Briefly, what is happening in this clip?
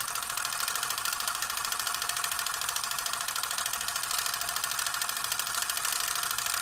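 Film projector running: a steady, fast mechanical clatter over hiss.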